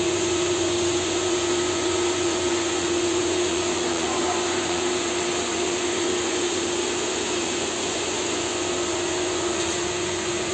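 Rebuilt Hayward Super 2 pool pump with its 3 HP electric motor running steadily under load: an even whirring noise with a constant hum tone. Its running current is within the full-load rating, so the rebuild is working as it should.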